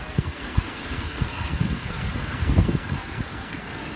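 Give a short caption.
Outdoor ambience: distant voices over a steady rushing noise.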